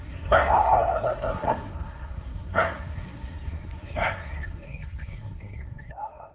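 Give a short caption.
Month-old puppies crying in high, wavering whimpers and short yips.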